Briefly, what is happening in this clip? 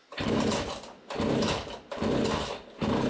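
Husqvarna 40 two-stroke chainsaw being pull-started.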